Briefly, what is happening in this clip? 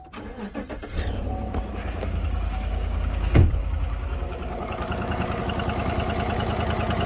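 Cold start of a Chevrolet Silverado's GM 5.3 V8: the starter cranks briefly, the engine catches and settles into idle.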